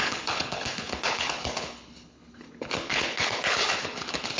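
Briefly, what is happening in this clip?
A deck of tarot cards being shuffled by hand.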